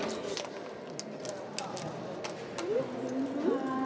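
Girls' voices talking in a sports hall, with scattered sharp clicks and taps.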